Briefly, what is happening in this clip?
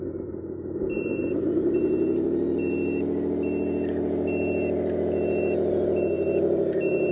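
Scale RC dump truck's onboard sound module playing a simulated diesel engine, revving up and down as the truck drives.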